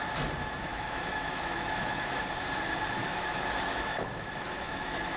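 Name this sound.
belt conveyor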